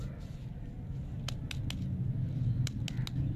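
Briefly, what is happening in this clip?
Crinkly plastic lollipop wrapper handled and peeled open by hand.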